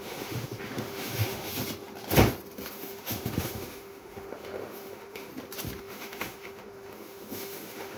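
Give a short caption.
Scattered knocks, clicks and rustles of cartons and stock being handled in a small stockroom.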